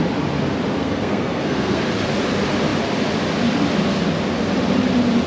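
Steady rush of flowing water in a river rapids ride channel, carrying a round raft boat along.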